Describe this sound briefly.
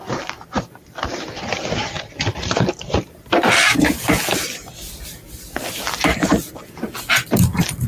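Cardboard tent box being handled and turned over on a tabletop: irregular rubbing, scraping and light knocks of cardboard.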